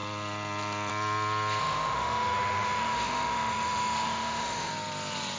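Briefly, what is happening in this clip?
Backpack brush cutter engine running at high speed with a steady whine.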